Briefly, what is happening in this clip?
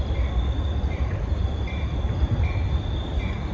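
Insects, crickets among them, calling.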